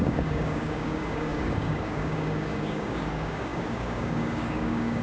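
Steady low rumble of distant traffic, with a faint hum that holds one pitch and then steps to another.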